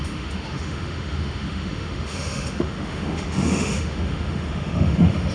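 Steady rumble of a Koploper (NS ICM) electric intercity train's wheels and running gear, heard from inside the carriage. There are a few knocks, as over rail joints or points, and twice a brief high squeal.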